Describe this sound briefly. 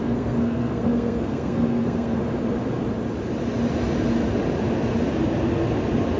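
Steady rumble and hum of a Shinkansen train standing at a station platform, with a constant low drone underneath.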